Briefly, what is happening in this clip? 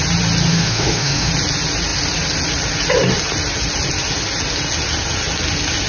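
Grated beetroot sizzling steadily in an earthenware clay pot as it fries, with a few soft knocks of the spoon against the pot.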